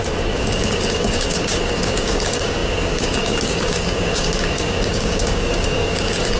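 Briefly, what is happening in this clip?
Typing on a laptop keyboard.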